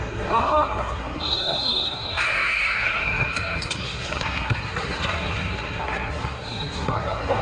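A basketball bouncing on a gym floor, with crowd chatter echoing through a large indoor gym. A short, steady high tone sounds about a second in.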